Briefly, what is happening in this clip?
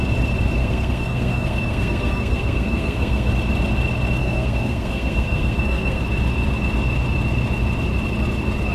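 Class 40 diesel locomotive idling, its English Electric engine giving a steady low rumble under the constant high turbocharger whistle that earns the class its 'Whistler' nickname.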